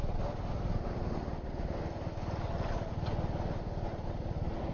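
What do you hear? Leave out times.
Royal Enfield Meteor 350's single-cylinder engine running steadily at cruising speed under the rider.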